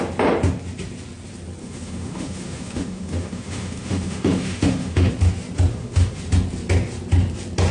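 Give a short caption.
A makki ki roti (maize flatbread) sizzling gently in ghee on a hot iron tava.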